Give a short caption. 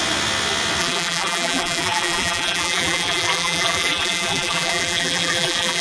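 Handheld angle grinder with a polishing disc running steadily against a chrome-plated excavator hydraulic cylinder rod, polishing the rod's surface, with a steady whine over a rough hiss.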